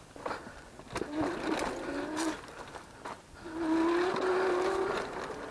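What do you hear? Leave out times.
An e-bike jolting over a rough, root-strewn sandy trail: irregular rattles and sharp knocks from the frame and bars, with brush scraping along the handlebars.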